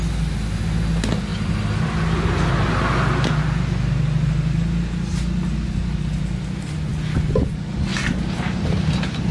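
Refrigeration vacuum pump motor running with a steady hum, evacuating the refrigerator's sealed system. Scattered short metallic clicks come from the brass manifold gauge and hose fittings being handled.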